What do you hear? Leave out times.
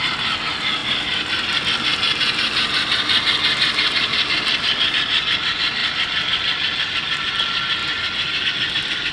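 Model train of tank cars running along the layout track.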